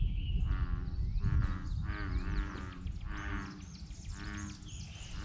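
A series of about five low-pitched, drawn-out animal calls, roughly one a second, over a steady low rumble of wind on the microphone.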